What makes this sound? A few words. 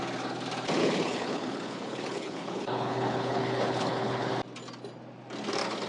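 wood chipper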